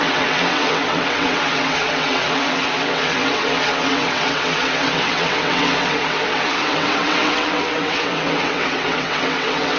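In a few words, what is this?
monster truck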